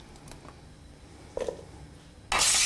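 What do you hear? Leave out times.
Metal slotted turner scraping roasted butternut squash cubes off a metal roasting tin and dropping them into a stainless steel mixing bowl, in several short bouts of scraping and clatter.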